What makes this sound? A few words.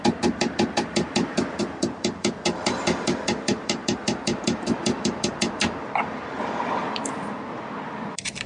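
hammer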